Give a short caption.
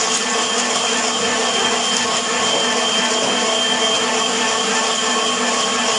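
A steady mechanical hum made of several constant tones that do not change, with a few faint ticks over it.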